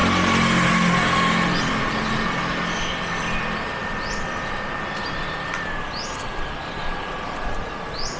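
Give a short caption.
Street ambience: motor vehicles passing.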